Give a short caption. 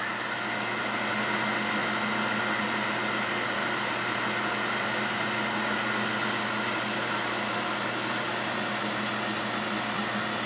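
Enco X6320A milling machine's spindle motor switched on.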